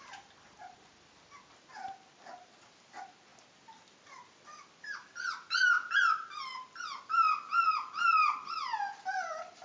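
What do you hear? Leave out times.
Puppies whimpering.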